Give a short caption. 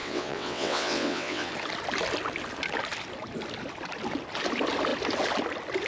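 Water sloshing and splashing among breakwater rocks at the lake's edge, with scattered clicks and scrapes of someone clambering over the rocks.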